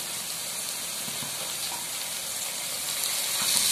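Onion-tomato masala sizzling in hot oil in a pan, a steady hiss that grows a little louder about three seconds in.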